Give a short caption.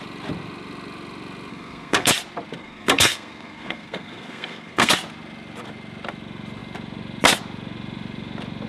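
Pneumatic nail gun firing nails into wooden rafters.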